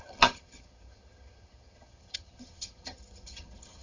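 Light clicks and taps of a metal concealed cabinet hinge being positioned and marked on an MDF cupboard door: one sharper click about half a second in, then a few faint ticks.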